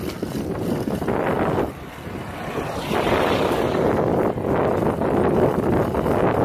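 Wind buffeting the microphone in a steady rush. It dips briefly about two seconds in and grows louder from about three seconds in.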